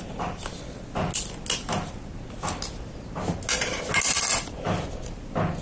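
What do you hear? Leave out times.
Handling of small plastic Lego pieces: scattered light clicks and taps as parts are fitted to a Lego model engine block.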